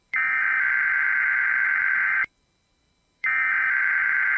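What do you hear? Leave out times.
Emergency Alert System SAME data bursts: three short buzzy screeches.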